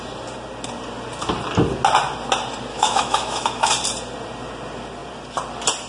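Light clicks and knocks of kitchen things being handled at a gas stove, in a quick run about one and a half seconds in, then two more clicks near the end as a burner is turned on.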